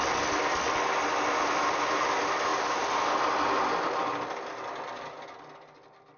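Electric power tool motor running steadily with a whine, then winding down and fading away over the last two or three seconds.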